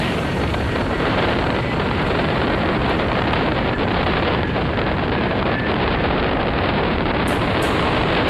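Wind rushing over a small action camera's microphone in paraglider flight: a loud, steady buffeting roar with the airflow of a steeply banked turn.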